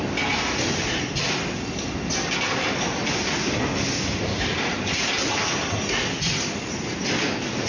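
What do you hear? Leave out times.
Automatic PET bottle baler running: a steady mechanical clatter with frequent irregular sharp clacks and short hissing bursts.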